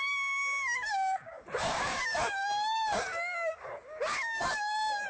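Harnessed sled dogs whining and howling: a string of long, high-pitched cries, each about a second or less, some wavering in pitch, one after another with short breaks.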